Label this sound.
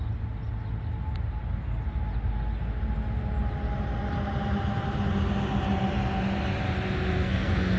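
diesel locomotive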